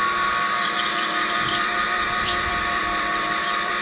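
Irrigation pivot tower's drive motor running steadily with a constant whine, driving a failed wheel gearbox that grinds while the tire sits stuck in a deep muddy rut.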